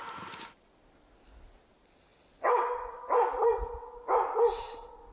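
Hunting laika barking at a black grouse it has treed, baying to show the hunter where the bird sits. About five barks come in quick pairs in the second half.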